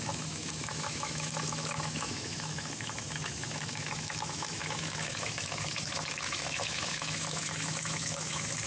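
Vinegar poured in a thin stream from a plastic bottle into a shallow tray of vinegar holding grill grates, splashing steadily into the liquid. Over it runs a fine crackling fizz from the vinegar reacting with baking soda on the rusty grates.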